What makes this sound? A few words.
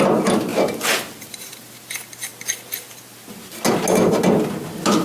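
wrench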